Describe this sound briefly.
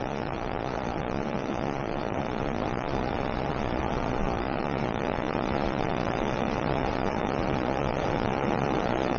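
Steady rush of water pouring over a weir.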